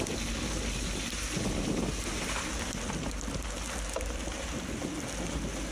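Wind buffeting the microphone while a bicycle rides through snow, its tyres rolling over the snow cover. Two sharp clicks stand out, about two and a half seconds in and again about a second later.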